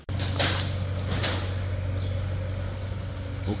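Steady low machine hum in a large steel-framed building, starting abruptly a moment in. Two brief louder clatters come within the first second and a half.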